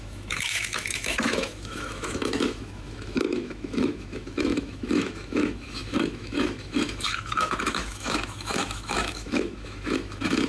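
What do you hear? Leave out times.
A slab of clear, hard ice being bitten and crunched between the teeth.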